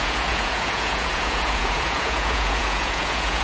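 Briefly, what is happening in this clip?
Dense, steady splashing and churning of water from a large crowd of catfish thrashing at the surface of a packed concrete tank as they feed.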